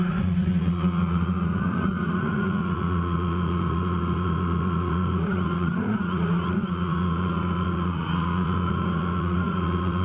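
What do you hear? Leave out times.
A DJI Phantom quadcopter's four electric motors and propellers whining steadily in flight, heard up close from the camera slung beneath it. The pitch wavers slightly a few times as the drone adjusts its position.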